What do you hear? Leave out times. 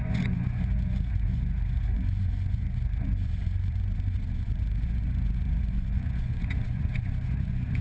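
ATV engine running while riding a rough dirt trail, a deep low rumble with the engine note rising and falling as the throttle changes.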